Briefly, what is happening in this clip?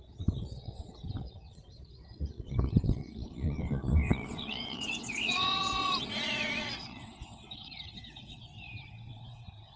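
Sheep bleating.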